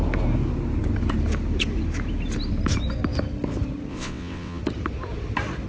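Tennis rally on a hard court: a series of short, sharp knocks of the ball coming off the racket strings and bouncing, the loudest about one and a half seconds in and about five and a half seconds in. Birds chirp faintly in the background.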